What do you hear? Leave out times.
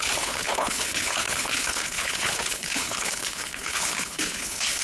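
Blocks of gym chalk being crushed and crumbled.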